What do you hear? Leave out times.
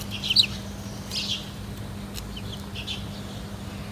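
Young chicks peeping: short high chirps, often in quick runs, all through, over a steady low hum.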